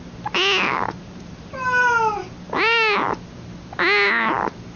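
Young tabby-and-white kitten meowing, four meows about a second apart; the second is softer and falls in pitch.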